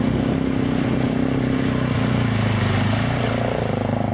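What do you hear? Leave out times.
Dirt bike engine running as the motorcycle rides through a shallow river.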